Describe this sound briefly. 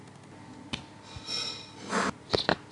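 Handling noise.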